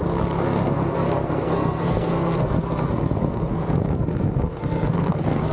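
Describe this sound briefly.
Go-kart engine running steadily under throttle, heard from the driver's seat.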